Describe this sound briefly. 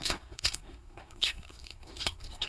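Close-miked chewing of a mouthful of food, a steady run of wet mouth clicks and small crunches.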